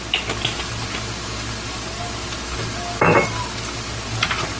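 Light clicks as the cap goes back on a glass vinegar bottle, then a single clink-knock with a short ring about three seconds in as the bottle is set down on the stone countertop, over a steady low hum.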